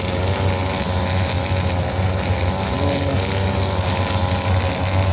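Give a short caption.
Backpack brush cutters running steadily at high speed, their nylon trimmer lines cutting short grass. The engine note wavers slightly in pitch over a continuous cutting hiss.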